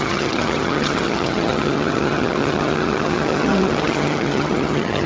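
Ocean surf wash swirling and rushing around the feet in the shallows, a steady rush of water.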